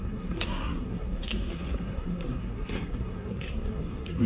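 A man chewing and biting crispy fried chicken dipped in gravy: wet mouth sounds with scattered sharp clicks and crunches about once a second. A short low hum of his voice comes near the end.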